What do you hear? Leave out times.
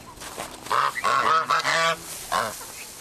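Domestic geese honking in bouts of repeated honks.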